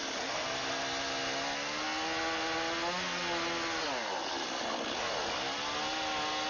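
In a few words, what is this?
chainsaw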